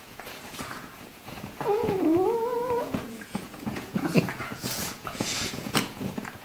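Two small dogs play-fighting on a leather armchair: one gives a wavering whine about two seconds in, lasting about a second, that dips and then rises in pitch. Around it are scattered soft knocks and rustles from their scuffling on the leather.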